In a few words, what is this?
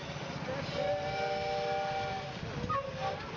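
steam whistle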